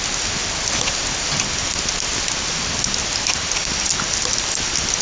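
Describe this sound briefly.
Small wood cook fire crackling.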